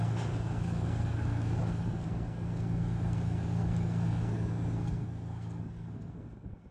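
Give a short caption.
Fireboat's engines running steadily as it moves along the river, with wind buffeting the microphone.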